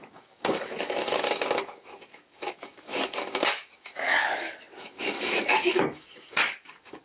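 A thin 3 mm MDF strip scraping and rubbing against a wooden ring as it is pushed into place by hand, in several separate scrapes, with a few sharp clicks and knocks of wood, the last ones near the end.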